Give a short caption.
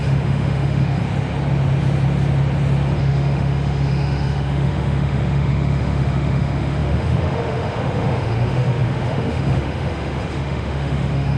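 Cummins ISL9 inline-six diesel engine of a 2012 NABI 40-SFW transit bus running, a steady low drone.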